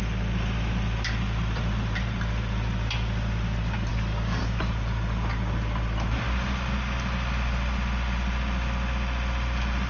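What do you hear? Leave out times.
Diesel excavator engine idling steadily while it warms up, with a few light clicks.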